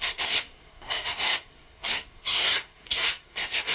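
Paintbrush rubbing on a stretched canvas at an easel. It makes about six short, scratchy strokes, each a fraction of a second long, at an uneven rhythm.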